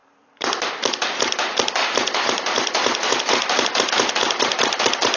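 Planet Eclipse EMF100 paintball marker firing round balls through a 14-inch barrel with a rifled insert, a quick string of sharp shots at about four a second, some twenty rounds, starting about half a second in.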